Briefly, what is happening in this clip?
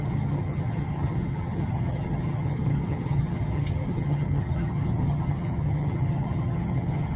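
Steady low hum and rumble inside a tram.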